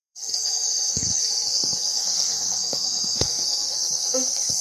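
Nebulizer running, a steady high hiss of air and medicine mist, with a few low knocks from the phone being handled.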